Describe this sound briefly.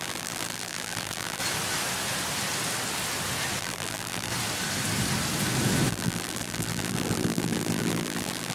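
Heavy thunderstorm rain falling steadily, with thunder rumbling several times over it.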